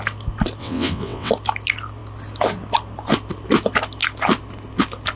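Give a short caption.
Close-miked binaural chewing of sushi rice with raw salmon and fish roe.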